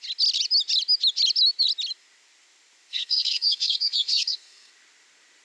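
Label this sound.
songbird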